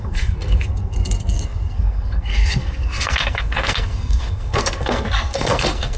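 Small metal parts clinking and jangling together as metal fittings are handled, in a few clusters during the second half, over a steady low rumble.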